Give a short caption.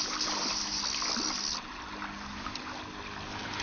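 Creek water running.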